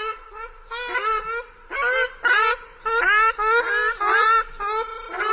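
Ruddy shelducks calling: a rapid series of repeated goose-like calls overlapping one another, loudest from about one and a half seconds in until near the end.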